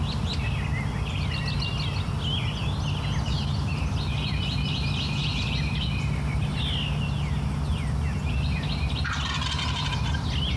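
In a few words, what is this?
turkey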